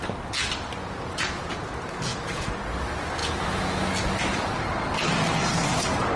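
Protective plastic wrap and tape being peeled and pulled off a newly fitted car diffuser: crinkling plastic with several short, sharp rips, getting louder in the second half.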